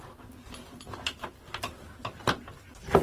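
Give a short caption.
Heavy cleaver chopping dried dates on a round wooden cutting board.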